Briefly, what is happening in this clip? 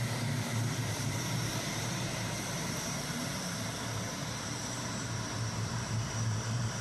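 A C-130 Hercules's four turboprop engines running as it taxis past.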